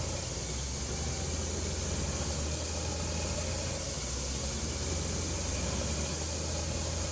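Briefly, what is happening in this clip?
Truck-mounted water well drilling rig (DTH cum rotary) running at work: a steady low engine drone with a constant hiss on top.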